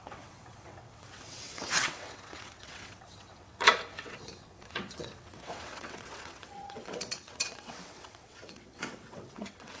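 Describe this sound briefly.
Scattered light metal clinks and knocks from hands working a deck belt around the steel pulleys and idlers of a zero-turn mower deck.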